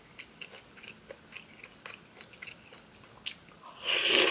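Close-up mouth sounds of a person chewing cream pasta, with small wet smacks and clicks. About three and a half seconds in, one loud half-second slurp as a forkful of fettuccine is sucked in.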